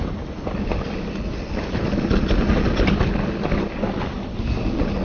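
Mountain bike rolling fast down a dirt trail: a steady rush of tyre and riding noise with frequent clattering rattles and clicks as the bike goes over bumps.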